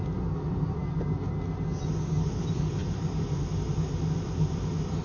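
Hot air rework station blowing onto the board: a steady air hiss comes in about two seconds in, over a steady low hum, as the LCD FPC connector is heated to be desoldered.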